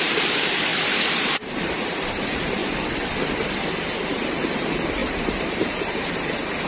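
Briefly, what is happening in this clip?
Swollen, muddy stream rushing over rock ledges: a steady, loud water rush.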